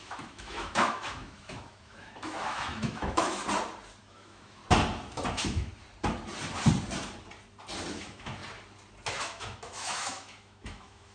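Steel plastering trowels spreading wet gypsum multi-finish plaster over a wall: repeated scraping swishes of uneven length, with a few sharper knocks.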